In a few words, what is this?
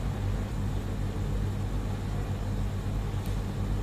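hum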